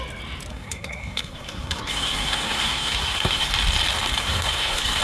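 Wood fire crackling in a brick oven, with a few sharp pops; about two seconds in a steady high hiss comes in over a low rumble.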